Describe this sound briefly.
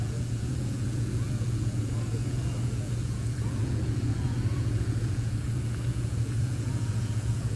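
Steady low hum of outdoor background noise, with a few faint short chirps over it.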